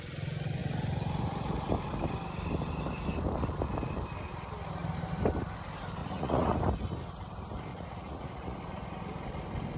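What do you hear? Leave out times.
Small motorcycle engine running while riding, its pitch going up and down with the throttle, with wind buffeting the microphone.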